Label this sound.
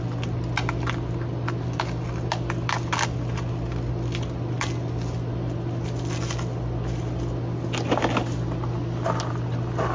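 parts handling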